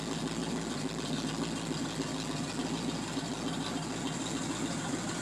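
Sterndrive boat engine idling steadily while run out of the water on a hose-fed flush attachment, with water spattering from the drive onto concrete.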